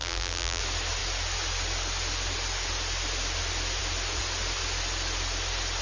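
Steady, loud static hiss with a low hum underneath, unchanging throughout.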